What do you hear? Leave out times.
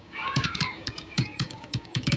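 Typing on a computer keyboard.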